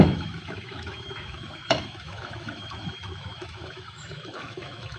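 Water trickling steadily along a shallow irrigation channel, with two sharp knocks near the start, about a second and a half apart, as the metal hand-tractor frame is shoved about on the pickup's wooden bed.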